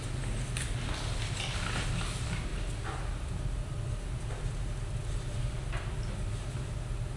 Soundscapes > Indoors
A moment of silence for someone.
A moment of silence for a deceased relative. About 40 people in the room. 2025 09 16 at a crematorium in Dijon.